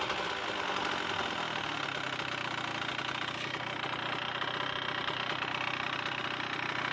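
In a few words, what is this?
dirt bike engine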